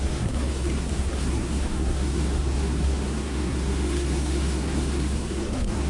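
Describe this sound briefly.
Jon boat's outboard motor running steadily at cruising speed, a constant low drone, with water noise from the hull moving through the river.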